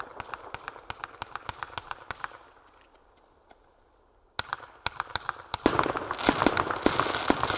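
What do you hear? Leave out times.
Skysong SF-8101 Sky High 100-shot consumer fireworks cake firing shot after shot: rapid overlapping launch thumps and bursts with crackling.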